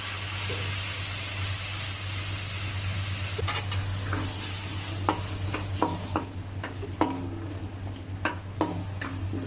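Diced carrots, potatoes and bell peppers sizzling in oil and soy sauce in a stainless steel pan. From about three and a half seconds in, a wooden spatula stirs them, with irregular sharp knocks and scrapes against the pan over the sizzle.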